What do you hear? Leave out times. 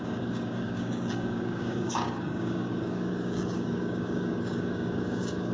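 Steady motor hum, with a few sharp knocks and clanks as a trailer wheel and tire are handled onto a tire changing machine's steel turntable.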